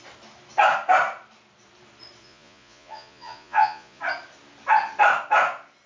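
Small shaggy dog barking: two loud barks about half a second in, several softer barks, then three loud barks in quick succession near the end.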